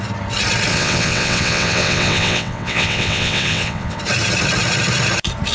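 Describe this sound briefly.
Wood lathe turning a log blank while a gouge cuts into the spinning wood, making bursts of scraping, shaving noise that stop and start, over a steady hum from the lathe.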